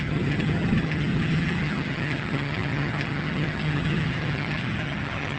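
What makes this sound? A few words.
thunder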